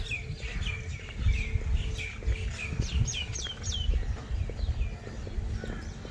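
Small birds chirping over and over, short high notes that mostly fall in pitch, several a second, over a low uneven rumble.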